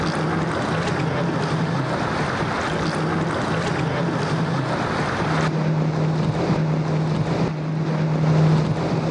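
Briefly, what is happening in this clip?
Sea-Doo personal watercraft engine idling steadily as a low hum whose pitch shifts slightly.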